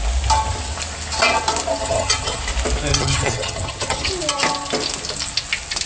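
Tempe deep-frying in hot oil in a wok, sizzling, while a metal spatula and a wire strainer scrape and clink irregularly against the wok as the pieces are stirred and lifted out.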